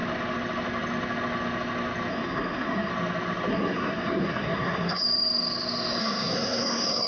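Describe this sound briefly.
CNC lathe turning a Delrin rod, its spindle running with a steady hum while a carbide insert cuts the dome-shaped end.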